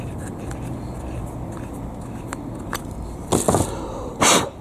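A few faint clicks from hand-tapping a thread, then a small metal T-handle tap wrench set down on a wooden table, clattering several times about three and a half seconds in, followed by a short louder knock and rustle about a second later.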